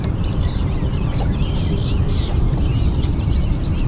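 Several songbirds singing and chirping over a steady low rumble, with two sharp clicks, one near the start and one about three seconds in.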